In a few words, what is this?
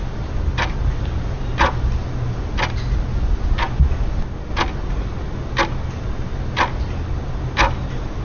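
clock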